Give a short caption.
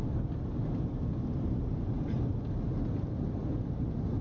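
Steady cabin noise inside an Airbus A330-300 descending on approach: a low, even rumble of the engines and rushing air heard from a window seat.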